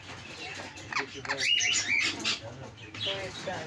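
Sun conures calling: a short cluster of shrill, sharp calls in the middle, loudest about one and a half seconds in.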